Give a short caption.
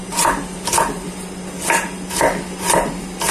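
Kitchen knife dicing an onion on a wooden cutting board.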